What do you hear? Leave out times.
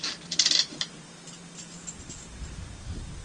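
Irregular metallic clicks and clanks as the Taco Grand Slam 280 outrigger mount is gripped and turned by hand.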